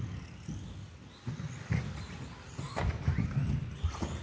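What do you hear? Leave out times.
Electric 1/10-scale RC cars racing on an indoor carpet track, their motors whining up and down in pitch.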